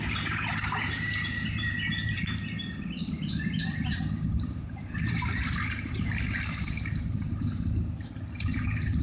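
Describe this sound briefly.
Water spilling and trickling out over the folded-down side wall of an inflatable pool.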